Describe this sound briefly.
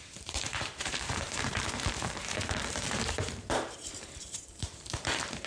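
Blocks and chunks of dyed gym chalk crushed and crumbled between the fingers: dense crunching and crackling with powdery rustle, dropping off briefly a few times.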